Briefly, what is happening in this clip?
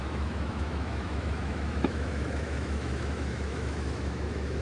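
Steady city road traffic with a low rumble of passing cars and buses.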